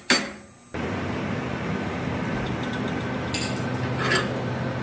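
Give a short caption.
Ball-peen hammer striking hot steel on an anvil: a few single blows.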